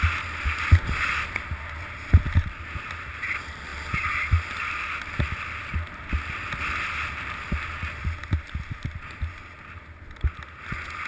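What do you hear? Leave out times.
Deep powder snow hissing and swishing under a rider gliding through it, swelling and fading through the turns, with frequent dull thumps from the camera mount.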